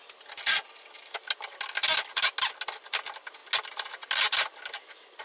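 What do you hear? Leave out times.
Irregular clicks, clinks and knocks of hand tools and hardware being handled at a wooden workbench, with several sharper knocks scattered through and no power tool running.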